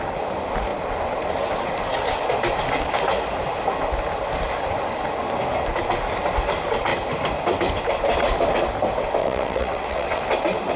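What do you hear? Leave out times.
Wheels of an Indian Railways passenger coach running on the rails, heard from the open coach door: a steady rumble with clickety-clack over rail joints and points.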